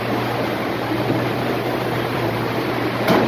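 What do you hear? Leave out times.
Steady low mechanical hum with a constant hiss, like ventilation or machinery running.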